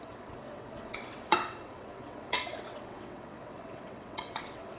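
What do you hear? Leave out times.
A metal spoon stirring a macaroni and chickpea chaat dressed with yogurt in a glass bowl, with a handful of sharp, irregular clinks of spoon against glass.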